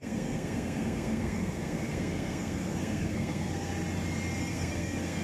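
Tracked excavator's diesel engine running steadily close by, a constant low hum that cuts in after a brief gap in the sound just after the start.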